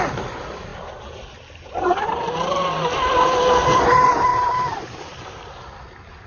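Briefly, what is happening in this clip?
Pro Boat Blackjack 42 RC catamaran running fast.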